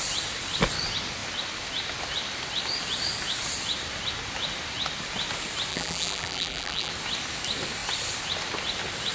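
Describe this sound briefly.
Forest ambience of high-pitched animal calls.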